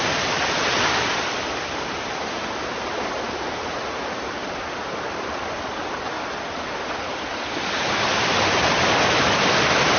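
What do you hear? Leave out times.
Sea waves washing in.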